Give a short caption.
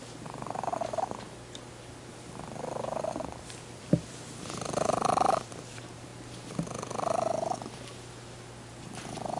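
Domestic cat purring with a weird high pitch.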